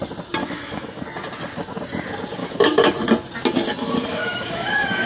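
Metal cookware clicking and clinking: a non-stick appam pan resting on a pot of boiling water while a batter sheet steams on it, with a quick run of louder clicks about two and a half seconds in.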